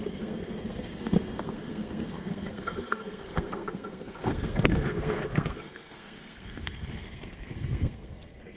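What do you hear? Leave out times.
Mountain bike ridden fast down a dirt trail: tyres rolling over the dirt with a continuous rushing noise, and the bike's frame, chain and suspension rattling, with sharp knocks over bumps. The noise swells and falls as the speed and the terrain change.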